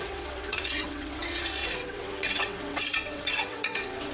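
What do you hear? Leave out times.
Metal spoon scraping grated coconut off a steel plate into a bowl of flour, in several short scrapes.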